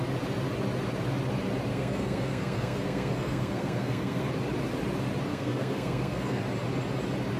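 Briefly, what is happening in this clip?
Bombardier R142 subway train standing at the platform: its onboard equipment runs with a steady low hum, a few even tones over a constant rumble.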